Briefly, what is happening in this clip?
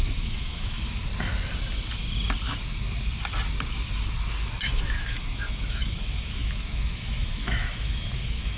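Night insects such as crickets trilling steadily at a high pitch, with a few short clicks of spoons on plates, over a steady low rumble.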